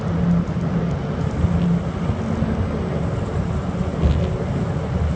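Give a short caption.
Steady running rumble of a train heard from inside the carriage, wheels on track with a low hum, and a few brief knocks along the way.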